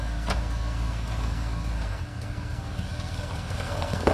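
1977 Chevrolet C10 pickup's engine idling with a steady low rumble. A door shuts about half a second in, the engine note changes about two seconds in, and a few sharp knocks come near the end as the truck starts to move.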